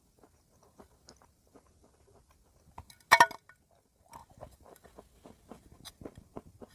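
Dry, crumbly clay block being bitten and chewed: a run of small crunching crackles, with one loud crunching bite about three seconds in.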